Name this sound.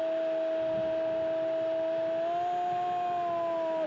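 commentator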